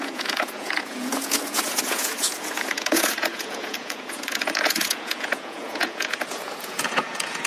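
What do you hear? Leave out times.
Car keys jangling and clicking against a Toyota Starlet's door lock as a key is tried in it, in irregular sharp clicks and small rattles. The lock is frozen and won't open.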